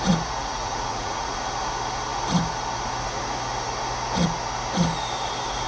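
Snapmaker A350's motors making four short, low buzzes as the print head is stepped down toward the bed in small increments during bed-level calibration. The last two buzzes come close together, over a steady hiss.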